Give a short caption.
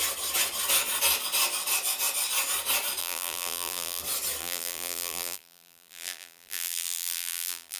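A knife edge being sharpened on a guided angle-sharpening system.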